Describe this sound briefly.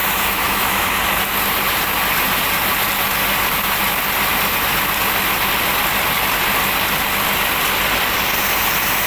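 A machine running steadily with a low, even hum and no pauses.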